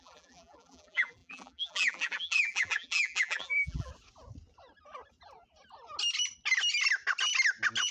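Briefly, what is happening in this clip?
Francolin (teetar) calling: long runs of rapid, shrill repeated notes.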